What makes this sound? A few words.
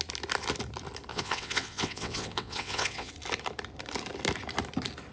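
plastic wrapper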